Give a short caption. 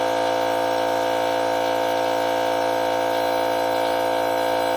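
DEWALT FLEXVOLT 60V cordless 2.5-gallon air compressor running with a steady, even hum as its pump fills the tank toward its 135 psi cut-off.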